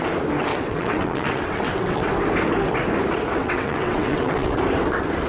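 Audience applauding, many hands clapping at once in a steady patter.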